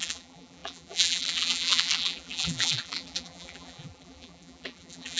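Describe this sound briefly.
Cloth and crinkly paper wrapping around a stollen rustling and crinkling as hands unwrap it, in four or five short bursts.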